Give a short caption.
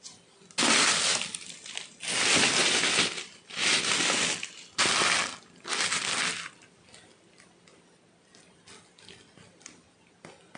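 Bubble wrap being handled and torn open: a few short rustles of the plastic, a pause.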